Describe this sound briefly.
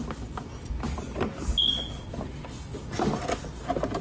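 Handling noise from a plastic action figure and its cardboard backdrop being set up and posed.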